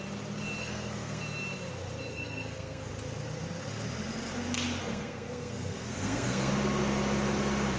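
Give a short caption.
Forklift engine running under load, its pitch rising and falling as it is revved while the truck moves and lifts.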